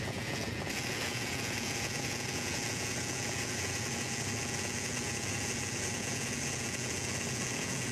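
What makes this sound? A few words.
motorcycle engine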